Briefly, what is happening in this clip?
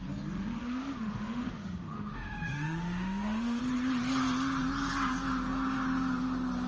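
Drift car engine revving up and dropping back again and again as the car slides, with tires squealing in long stretches during the drifts.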